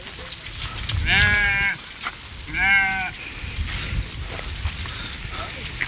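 Two sheep bleats, one about one and a half seconds in and one about three seconds in, each roughly half a second long with a wavering pitch. Under them runs a low, steady background rumble.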